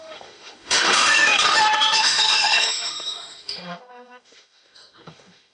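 Glass smashing loudly about half a second in, followed by shards clinking and ringing as it dies away over about two seconds.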